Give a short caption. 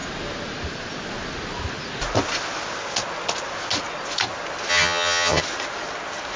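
Bricklaying with a trowel.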